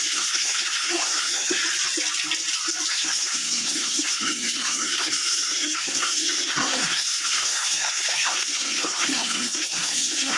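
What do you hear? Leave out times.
Water running steadily from a wall tap into a plastic bucket, a constant splashing hiss.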